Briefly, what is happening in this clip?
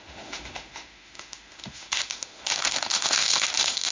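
A baseball card pack's wrapper being torn open and crinkled in the hands.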